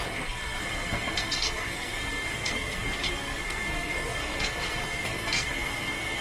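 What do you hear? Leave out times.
Small electric motor driving a miniature belt-driven grape crusher, running steadily with a constant high whine and a rattling rumble, broken by irregular sharp clicks.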